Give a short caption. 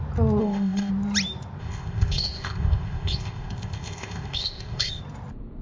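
Male canaries squabbling.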